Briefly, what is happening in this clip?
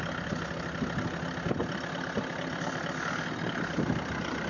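Toyota LandCruiser 79 Series' 4.5-litre V8 turbo diesel running steadily at low revs through a 3-inch exhaust, heard from beside the truck.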